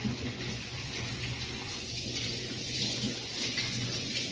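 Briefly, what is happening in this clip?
Water running from a sink tap while a hand is rinsed under it.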